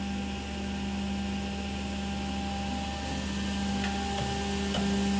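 Giben edgebander running: a steady motor hum with several steady tones, another tone joining about three and a half seconds in, and a couple of light clicks near the end.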